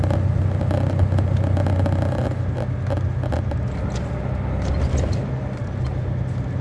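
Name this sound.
bus engine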